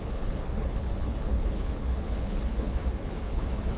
wind in fortifications, Smiltyne, Lithuania
windy day as heard from the remains of old german fortification
Klaipėda, Lithuania, 16 August 2016, ~14:00